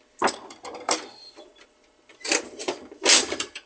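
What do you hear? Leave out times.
Plastic housing panels of an HP LaserJet 1300 laser printer being unclipped and pulled off.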